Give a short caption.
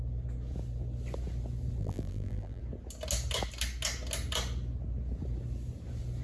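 Small three-blade ceiling fan running steadily with a low motor hum.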